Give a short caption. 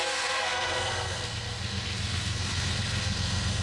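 Diesel locomotive air horn sounding a chord in blasts as an Iowa Interstate GE ES44AC approaches and passes.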